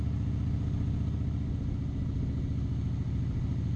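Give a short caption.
Harley-Davidson V-twin motorcycle engine running under way, heard from the rider's seat.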